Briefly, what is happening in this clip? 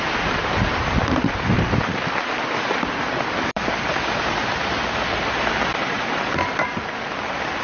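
Steady rain falling hard.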